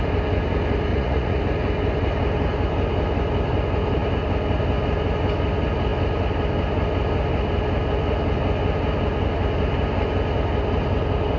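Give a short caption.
A railway engine idling at a steady hum.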